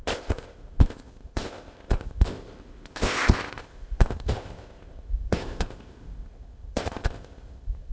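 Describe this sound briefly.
One Really Bad Mother consumer firework cake firing a long run of aerial shots: many sharp cracks of bursting shells in quick succession.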